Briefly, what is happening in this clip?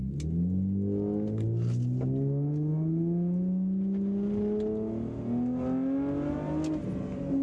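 Honda Accord Coupe's 3.0-litre V6 with an OBX catback exhaust, resonator and muffler deleted, heard from inside the cabin while driving.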